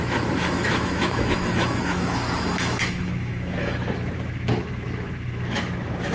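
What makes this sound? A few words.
torch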